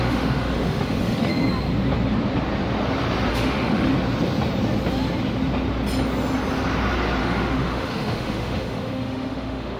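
Taiwan Railway DRC-series diesel railcar train passing a few metres away at low speed, with a steady rumble of engine and wheels on the rails. The sound fades over the last two seconds as the end of the train goes by.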